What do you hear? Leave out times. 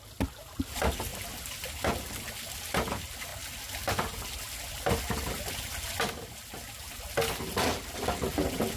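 Water trickling and splashing from a pipe, with many irregular sharp knocks and cracks of a machete chopping and splitting green bamboo.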